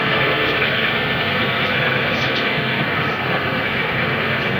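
Diesel lorry engine running steadily at low revs.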